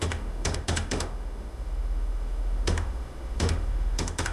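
Computer keyboard keys typed in short, irregular runs of sharp clicks as a phone number's digits are entered, with a low steady hum underneath.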